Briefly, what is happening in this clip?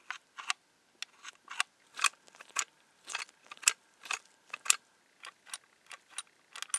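Restored 1880s cast-iron mortise lock being worked by hand: its spring latch bolt is pushed in and snaps back out with sharp metallic clicks.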